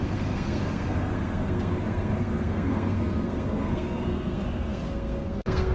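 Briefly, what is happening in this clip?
Electric commuter train at a station platform.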